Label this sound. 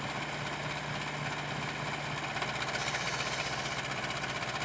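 backhoe loader engine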